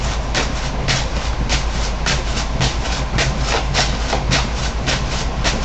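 Tarot cards being shuffled by hand: a run of quick, irregular card flicks and slaps, several a second, over a low steady hum.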